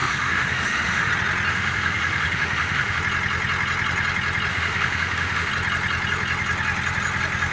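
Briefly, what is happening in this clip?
Peterbilt semi truck's diesel engine idling steadily on its first start-up, with a fast even low pulse.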